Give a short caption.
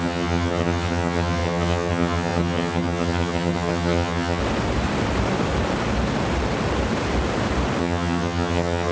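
Steady rushing noise.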